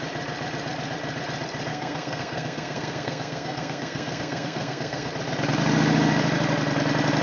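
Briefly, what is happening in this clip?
Harley-Davidson Road Glide's V-twin engine pulling away under load.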